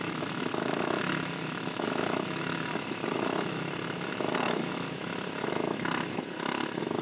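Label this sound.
lawnmower engine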